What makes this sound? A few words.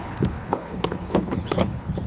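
ratchet wrench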